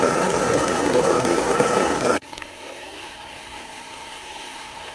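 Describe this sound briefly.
Small nitro engine of a radio-controlled touring car revving up and down as the car drives, its pitch rising and falling.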